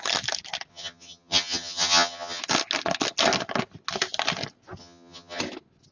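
Trading-card pack wrapper torn open and crinkled for about five seconds, then a few soft rustles as the stack of baseball cards is slid out.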